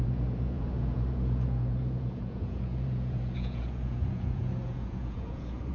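Steady low machine hum, even in level throughout.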